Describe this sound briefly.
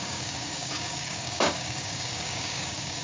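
Gas boiler's atmospheric burners firing with a steady rush of flame.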